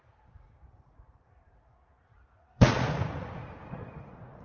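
A single aerial firework shell bursting about three seconds in: one sharp bang followed by a long, slowly fading echo. Before the burst there is a quiet climb with a few faint pops.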